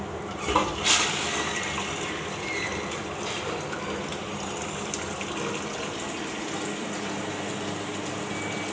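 Wall-hung toilet flushing: two sharp knocks about half a second in, then a steady rush and hiss of water into the bowl.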